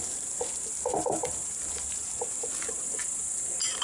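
Diced zucchini frying in a pan on an electric hotplate, a steady quiet sizzle, with brief distant children's voices a little after a second in.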